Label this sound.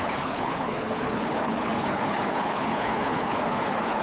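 road traffic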